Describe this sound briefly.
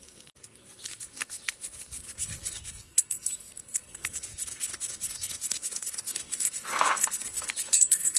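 Light clicks, scrapes and rubbing of small carburetor parts as gloved hands fit the jet needle back into the throttle slide.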